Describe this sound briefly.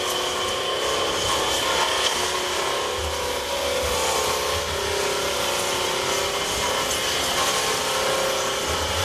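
Rotary barrel grinder rasping the inside wall of a wooden cask: a steady scraping of the cutting head on the staves over a constant motor hum and high whine, with irregular low rumbles.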